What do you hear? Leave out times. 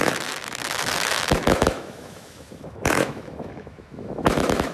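A 500-gram, 40-shot consumer firework cake firing shot after shot.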